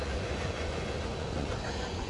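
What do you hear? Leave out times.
Freight cars of a mixed freight train rolling past: a steady rumble of steel wheels on the rails, heaviest in the low end.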